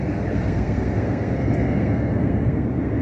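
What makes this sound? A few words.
car engine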